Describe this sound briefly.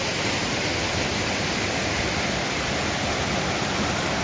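Waterfall and creek cascades: a steady rush of falling water.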